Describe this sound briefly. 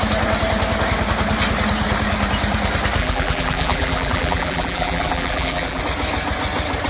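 Small tractor's engine running steadily as it drives a front-mounted reaper through standing crop.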